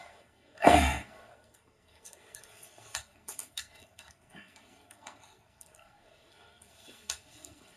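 Two people eating noodles: slurping and chewing, with forks clicking and scraping on ceramic plates. A short, loud rush of noise comes about half a second in, the loudest thing here.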